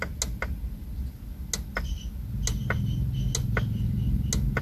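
Instrument-cluster knob being pressed again and again, a string of sharp plastic clicks about two a second, each press stepping the alarm sensitivity setting up one level. A low steady hum joins about halfway through.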